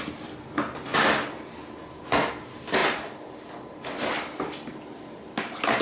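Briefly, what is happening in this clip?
Cat scrambling and batting inside a fabric pop-up play tunnel.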